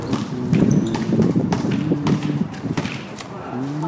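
Men's voices calling out, with scattered sharp knocks and thuds.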